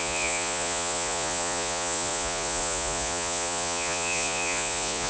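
Steady outdoor ambience of an insect chorus, with faint short chirps twice, shortly after the start and again past the middle.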